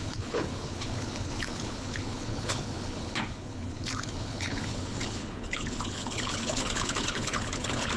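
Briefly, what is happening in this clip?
Eggs cracked one after another against a stainless steel bowl and emptied into it, giving small sharp taps of shell on metal and wet plops, over a steady low background hum.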